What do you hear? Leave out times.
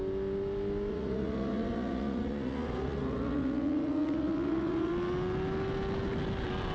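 Superbike engine heard from the rider's own bike.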